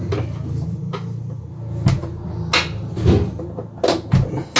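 Sharp plastic clicks and knocks from the casing of a CNY E900 embroidery machine being worked loose and lifted, a handful of them mostly in the second half, over a steady low hum.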